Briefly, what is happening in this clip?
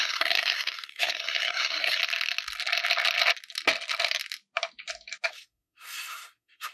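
Small hard round candy balls pouring out of a plastic jar into a dish heaped with more candy balls, making a dense clattering rattle. The pours come as several long streams separated by short pauses, with a few single clicks in between.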